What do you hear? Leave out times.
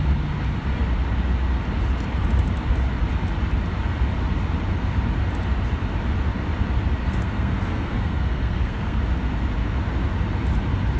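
Steady low road and engine rumble of a moving car, heard from inside the cabin.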